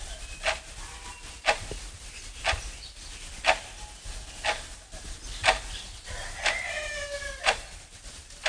Shueilin Township, Yunlin - Clock
Clock, Rode NT4+Zoom H4n
雲林縣(Yunlin County), 中華民國, 14 January 2012, 06:45